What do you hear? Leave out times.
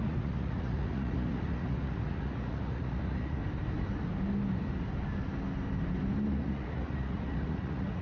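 Steady rumble of city road traffic with no single event standing out.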